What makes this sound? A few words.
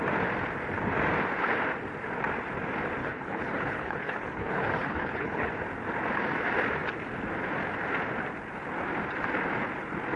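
wind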